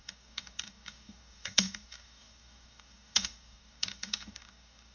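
Computer keyboard being typed on: sparse, irregular key clicks, with two louder keystrokes about two and three and a half seconds in.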